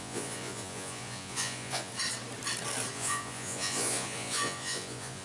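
Small irregular clicks, taps and scrapes of fingers handling tiny screws against a laptop screen's metal frame and hinge brackets, over a low steady hum.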